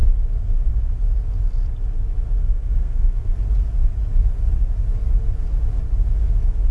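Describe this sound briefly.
Car being driven at steady speed, heard from inside the cabin: a continuous low rumble of road and engine noise with a faint steady hum and a few light ticks.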